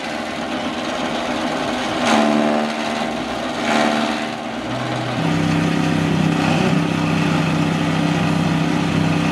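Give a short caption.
Chaff cutters chopping green fodder.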